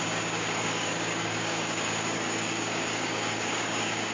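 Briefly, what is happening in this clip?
Plasser & Theurer 09-3X Dynamic Tamping Express track machine working along the track.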